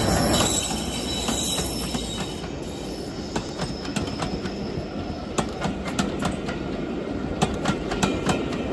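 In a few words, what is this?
diesel train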